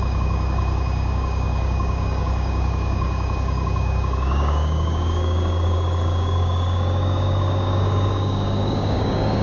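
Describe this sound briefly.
Cessna 182T's six-cylinder Lycoming IO-540 engine and propeller running steadily at low power.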